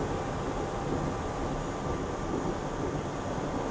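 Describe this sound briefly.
Silverliner V electric train's horn sounding long, long, short, long.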